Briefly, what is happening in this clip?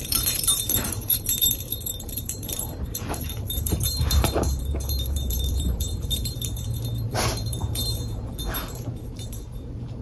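Metal tags on a dog's collar jingling as she shakes and tears at a plush toy, with scattered light clicks.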